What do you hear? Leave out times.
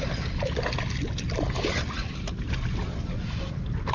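Spinning reel cranked to retrieve a lure, its gears whirring in stretches with short pauses, over a low rumble of wind on the microphone.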